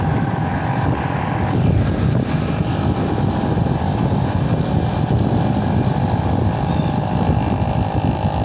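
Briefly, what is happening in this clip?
A motor vehicle's engine runs steadily over continuous road noise.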